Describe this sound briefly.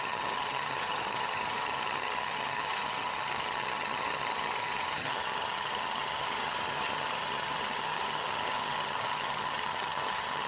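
A small machine running steadily with a fine mechanical clatter.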